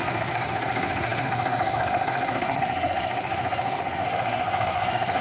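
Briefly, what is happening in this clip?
Four-stroke diesel test engine running steadily under dynamometer load, with a knocking beat.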